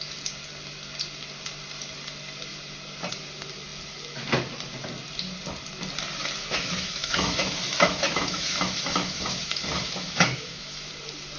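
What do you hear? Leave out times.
Sliced red onions sizzling as they fry in a stainless steel pot, with a wooden spoon knocking and scraping against the pot as they are stirred.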